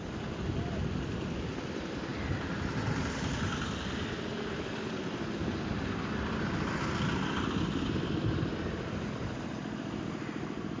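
A motor running steadily with a low rumble, mixed with wind and water noise, with faint voices now and then.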